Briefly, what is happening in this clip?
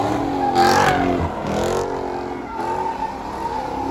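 Cars doing donuts: engines revving up and down over and over, with a steady screech of spinning tires.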